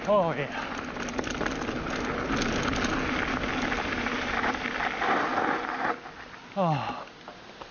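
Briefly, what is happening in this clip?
Mountain bike descending a dirt forest singletrack.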